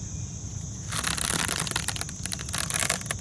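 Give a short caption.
A steady high-pitched insect chorus, broken by four short bursts of rustling and crackling as a spider egg sac is pulled free of its silk and handled.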